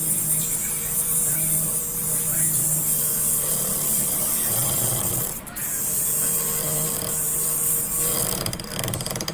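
Small DC motor of a homemade PVC-pipe mini grinder running, its wheel grinding the tip of a steel rod: a steady motor hum under a high hissing scrape. The scrape stops briefly twice, about five seconds in and near the end, as the wheel comes off the metal.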